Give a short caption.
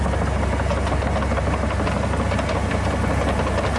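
Komatsu PC200-8 excavator's diesel engine idling with a steady low rumble.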